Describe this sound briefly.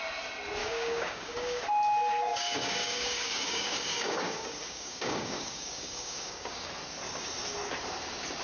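Electric commuter train slowing to a stop at a platform, with a faint whine from its electric drive over the running noise.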